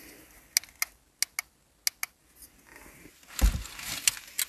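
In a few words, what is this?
handling noise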